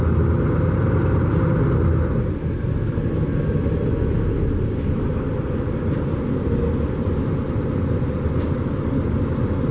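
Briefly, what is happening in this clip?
Steady running noise of a Mercedes-Benz Conecto G articulated bus heard from inside its cabin.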